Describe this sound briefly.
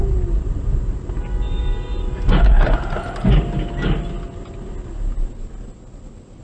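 Car driving and slowing, its engine and road rumble fading.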